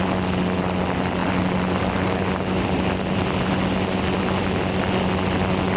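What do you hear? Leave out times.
Radio-controlled Super Cub model airplane's motor and propeller running steadily in flight, heard from a camera on board with air rushing past.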